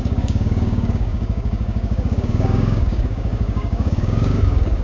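Motorcycle engine running at low speed while being ridden slowly, a steady rapid low pulsing that swells briefly near the end. Background crowd chatter.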